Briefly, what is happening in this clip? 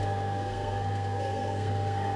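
Electric spiral dough mixer running, its motor a steady hum with a high whine as the hook kneads a large batch of bread dough.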